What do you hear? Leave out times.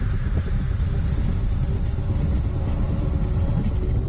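Motorcycle engine running steadily while riding, under heavy wind rumble on the microphone.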